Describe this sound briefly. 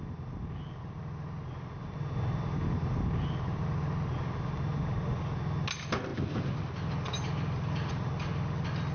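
A 1/3-scale model of the ENUN 32P spent fuel cask slamming onto the impact pad in a drop test.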